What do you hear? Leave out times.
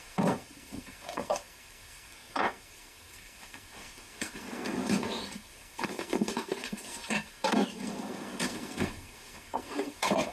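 Kitchen work in a small caravan kitchen: a string of irregular knocks, clicks and clatter as cupboard doors and drawers are opened and shut and cooking things are handled, with rustling in between.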